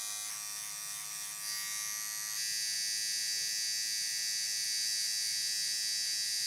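Philips OneBlade electric trimmer buzzing steadily as it trims stray stubble on the upper cheek. Its tone changes slightly about two seconds in.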